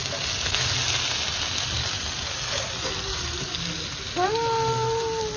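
Chicken pieces frying on a flat iron griddle plate over a gas burner, with a steady hissing sizzle. A steady held tone sounds for a little over a second about four seconds in.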